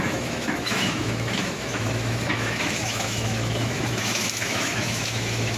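Hyundai hydraulic excavator demolishing a building: a steady low diesel engine hum under the crunching and cracking of debris being broken up.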